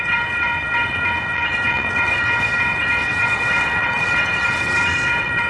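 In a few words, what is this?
train horn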